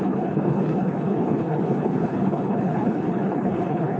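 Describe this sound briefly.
Airplane in flight: a loud, steady engine drone that holds the same pitch throughout.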